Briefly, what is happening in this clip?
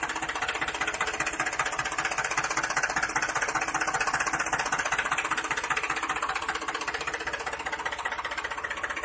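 An engine idling steadily with a rapid knocking clatter.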